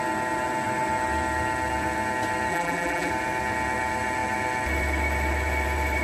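CNC turning lathe running a cut, its spindle turning the chucked workpiece against the tool: a steady machine whine of several held tones, with a low hum that comes and goes.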